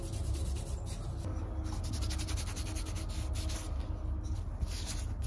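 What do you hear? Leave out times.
A cloth rag rubbing back and forth over the wooden body of an antique jack plane, wiping on finish in quick repeated strokes.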